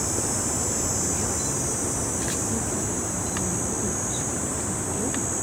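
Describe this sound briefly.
Steady, high-pitched chorus of night insects, several even trills overlapping without a break, with a few faint clicks.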